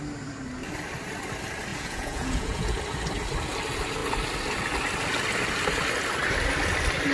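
Water trickling and running along a narrow stone-lined channel, growing louder toward the end.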